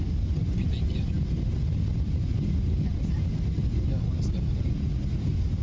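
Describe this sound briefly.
Airliner cabin noise during the climb after takeoff: the loud, steady low rumble of the jet engines and rushing air, heard from a window seat inside the cabin.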